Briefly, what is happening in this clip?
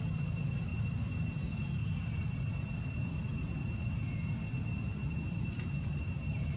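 Insects droning in one steady high-pitched tone over a low, even rumble, with a few faint short chirps and clicks.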